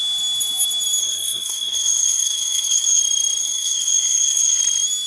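Steady high-pitched whine of power-tool motors while a square walnut blank, spun by a cordless drill, is fed through a router-table dowel jig and rounded by the router bit.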